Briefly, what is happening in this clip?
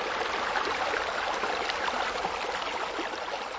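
Water running and trickling steadily.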